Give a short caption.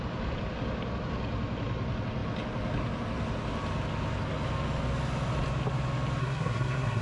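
Fendt 1050 Vario tractor's six-cylinder diesel running steadily under load while it drives a Kuhn rotary tiller through the soil.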